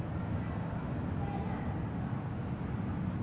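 Steady low rumble of room noise in a large hall, with faint voices in the background.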